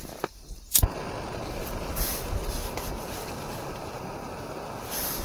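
A few light handling rustles, then one sharp click about half a second in as a portable gas stove burner lights. The burner then burns with a steady rushing noise.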